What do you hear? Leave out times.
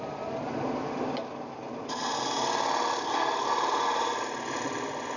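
A gouge cuts spinning big leaf maple on a wood lathe, making a steady shaving sound. There are two long cuts.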